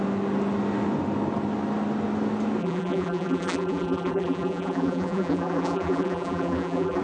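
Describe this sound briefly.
Honda Civic Type R's four-cylinder engine and road noise heard from inside the cabin at speed.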